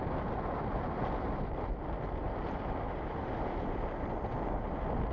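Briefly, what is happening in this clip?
Wind buffeting the microphone of a camera on a moving vehicle: a loud, steady rushing rumble.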